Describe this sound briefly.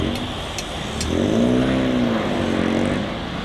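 Boeing 737 airliner landing, its jet engines and wind on the microphone making a steady rumble as it touches down.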